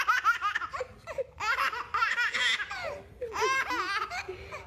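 A baby laughing hard in three bouts of quick, high-pitched belly laughs.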